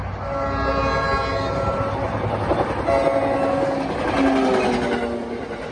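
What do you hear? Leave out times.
Horn of an NJ Transit push-pull commuter train sounding four blasts, long, long, short, long: the grade-crossing signal.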